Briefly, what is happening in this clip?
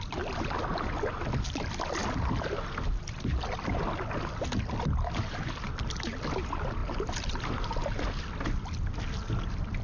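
Water splashing and lapping around a Field & Stream Eagle Talon 12 kayak on the move, in short irregular splashes, over a steady wind rumble on the microphone.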